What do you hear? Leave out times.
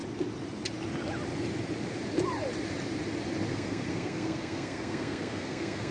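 Steady rushing outdoor background noise.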